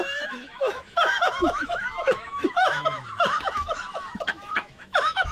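Two men laughing hard: a fast run of short, high laughing bursts and gasps, each dropping in pitch, dying down toward the end.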